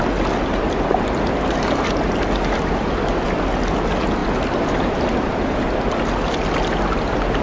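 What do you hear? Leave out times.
Water lapping and trickling against a boat hull: a steady, faint wash with a few small clicks.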